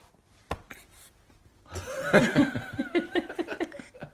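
A person laughing, beginning about two seconds in: a quick run of short, breathy "ha" sounds that fall in pitch, after a couple of light taps.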